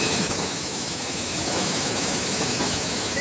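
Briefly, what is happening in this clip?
Steady machinery din of a plywood mill floor.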